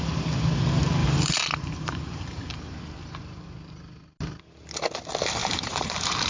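Car tyre creeping onto a plastic makeup squeeze tube over a low rumble; the tube bursts with one loud pop about a second in. After a cut, plastic snack cups crackle and crunch under the tyre in a rapid run of clicks near the end.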